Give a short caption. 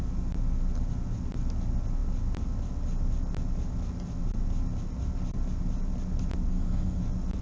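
Steady low mechanical hum with no change in level.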